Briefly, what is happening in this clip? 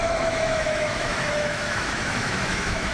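A train running past on the line.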